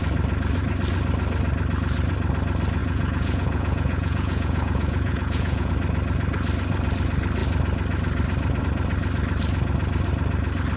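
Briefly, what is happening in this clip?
A boat's engine running steadily at an even speed, a low drone with many steady tones above it and light irregular clicking over the top.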